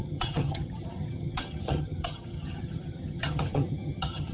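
Metal spoon clinking against an enamel bowl while turning cauliflower florets in thick batter, a string of irregular clinks a few tenths of a second to a second apart.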